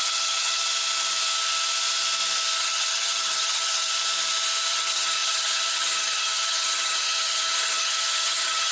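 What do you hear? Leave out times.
Angle grinder fitted with an Arbortech Mini Pro carving attachment, running with a steady whine as its cutter carves rows of scalloped texture into a wooden board.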